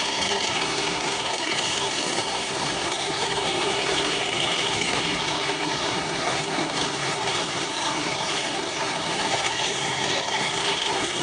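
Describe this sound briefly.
Scroll saw running steadily, its reciprocating blade cutting through thin plywood.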